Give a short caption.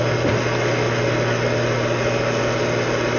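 Steady machine hum: a constant low drone under an even hiss.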